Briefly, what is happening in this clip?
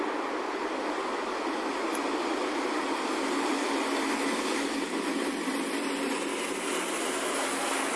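First Great Western Class 165 diesel multiple unit passing close by.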